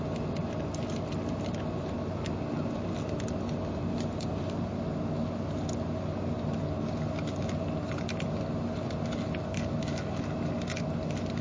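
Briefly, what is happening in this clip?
Several cats crunching dry kibble from plastic trays: irregular sharp crunches and clicks, over a steady low droning hum.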